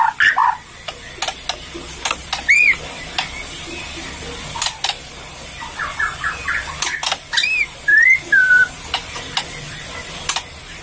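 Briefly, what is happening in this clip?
Bornean white-rumped shama (murai Borneo) calling: rapid sharp clicks and crackles (the "kretekan" call) mixed with short upswept whistles.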